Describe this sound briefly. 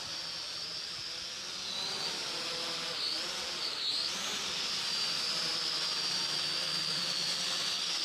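MJX X601H hexacopter's six motors and propellers whirring in flight.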